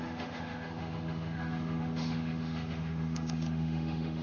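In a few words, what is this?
steam locomotive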